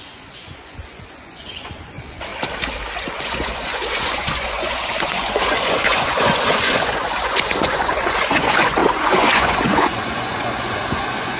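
Feet wading through a shallow, stony river, the water splashing irregularly with each step, starting about two and a half seconds in. Near the end the splashing stops and a steady rush of flowing water remains.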